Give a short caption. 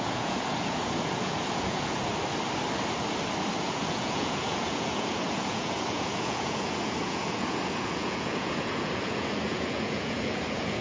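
Water rushing steadily over a low river weir, an even unbroken rush of white water.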